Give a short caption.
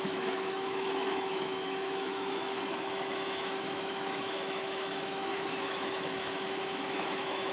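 Handheld electric mixer running steadily at one speed, its beaters churning thick butter-cake batter in a stainless steel bowl. It gives a constant motor hum over an even rushing noise.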